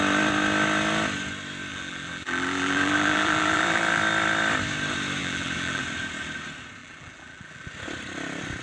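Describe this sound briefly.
Dirt bike engine ridden on a trail, the revs repeatedly climbing and dropping back as the rider works the throttle.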